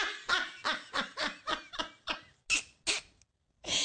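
A woman laughing hard: a quick run of about a dozen short bursts of laughter that stops a little after three seconds in.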